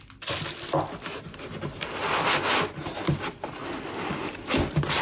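Foam packing insert and cardboard box rustling and scraping as the insert is worked out of the box and a plastic mounting bracket is lifted out. It starts about half a second in, with a few sharp knocks, the loudest near the end.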